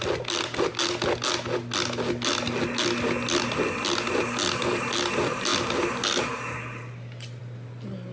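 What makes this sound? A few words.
food chopper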